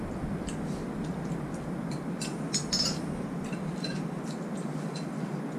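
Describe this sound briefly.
Spoons and tableware clinking now and then against bowls and plates during a meal: a few light, short clicks over a steady background hum.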